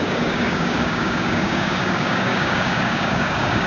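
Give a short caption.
Diesel multiple unit running close by along the platform.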